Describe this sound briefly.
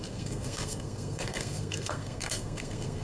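A deck of tarot cards being shuffled and dealt onto a cloth-covered table: about five separate crisp card snaps and taps, spaced irregularly, over a steady low hum.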